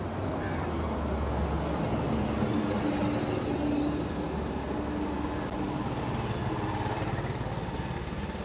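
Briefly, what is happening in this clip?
Roadside traffic ambience: vehicles passing steadily on a nearby road.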